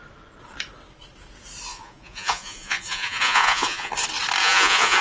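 Glossy magazine page being handled and turned: a few faint paper clicks, then about two seconds of paper rustling in the second half.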